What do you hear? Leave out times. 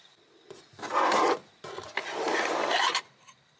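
Objects being handled in repeated bursts of rustling and scraping, with sharp clicks and knocks in between.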